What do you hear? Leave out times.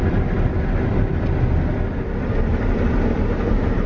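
Claas Lexion 740 combine running steadily while harvesting soybeans, heard from inside the cab: a continuous deep engine and machinery drone with the engine under load.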